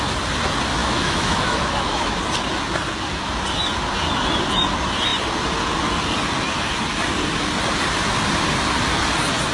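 Steady outdoor rumbling background noise, heaviest in the low end, with a few faint high bird chirps about three to five seconds in.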